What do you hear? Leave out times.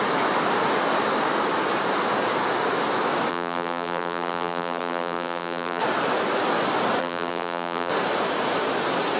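Steady rushing of water churned up in a cruise ship's wake, an even hiss with no breaks.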